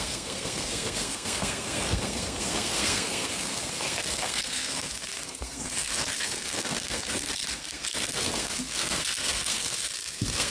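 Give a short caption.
Hands rummaging through a cardboard box full of packing peanuts: a continuous rustle packed with small crackles.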